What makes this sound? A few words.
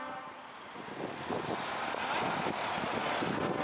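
truck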